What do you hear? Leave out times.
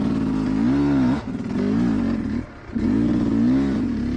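Dirt bike engine revving up and down as it is ridden over rocky trail, with some clatter.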